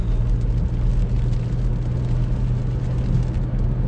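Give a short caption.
Steady in-cabin driving noise of a Seat Ateca on a wet road in the rain: a low drone from engine and tyres under the hiss of water spray off the road.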